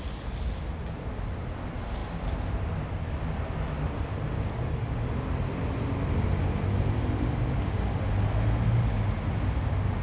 Milano, Italia - WLD. macao, the new center of art and culture
20 July 2012, ~19:00